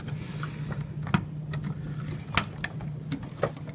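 Plastic Lego sections being handled and set down on a glass tabletop: a handful of light, scattered clicks and taps, over a faint steady low hum.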